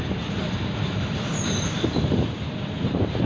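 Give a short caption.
Container-laden freight wagons rolling slowly over the rails, a continuous rumble of wheels and couplings.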